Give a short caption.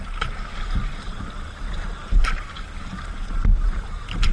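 Kayak paddling on choppy water: paddle blades dipping and splashing, with small waves slapping the hull over a constant low wind rumble.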